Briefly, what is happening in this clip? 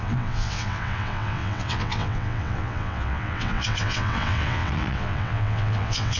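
Torque wrench ratcheting in short runs of sharp clicks, a few clicks at a time with pauses between, as the rear strut's upper knuckle bolt is tightened toward 77 foot-pounds. A steady low hum runs underneath.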